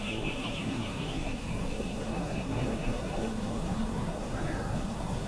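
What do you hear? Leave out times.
Birds calling over a steady outdoor background: a run of quick high chirps.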